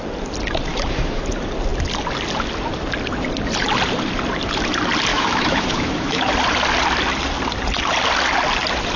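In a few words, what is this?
duck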